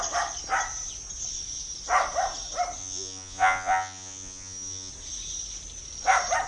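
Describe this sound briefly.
A dog barking in short volleys of a few barks each, several times, over a steady high-pitched drone of insects.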